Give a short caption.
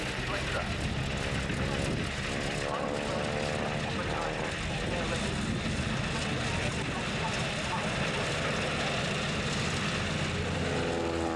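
Travel Air Type R Mystery Ship's propeller engine droning loudly through a low display pass overhead, its pitch sliding as the aircraft comes and goes.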